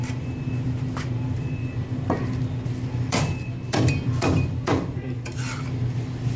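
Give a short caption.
Chinese cleaver chopping through roast duck into a thick wooden chopping block: about ten sharp chops, irregularly spaced.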